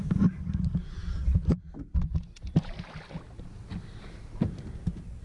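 Wind rumbling on the microphone with scattered knocks and clunks on a fishing boat, and water swirling and splashing as a hooked catfish is worked beside the landing net.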